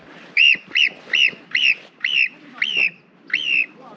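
Marmot alarm calls: a series of seven sharp, high chirps, each rising then falling in pitch, about two a second.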